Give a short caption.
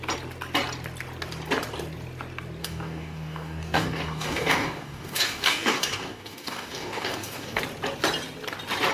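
Excavator's diesel engine running with a low drone while broken concrete and brick rubble clatters and clinks in many quick knocks.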